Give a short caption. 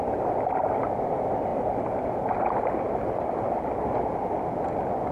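Creek water flowing steadily.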